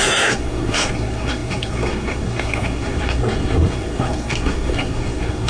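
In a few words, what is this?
noodle slurping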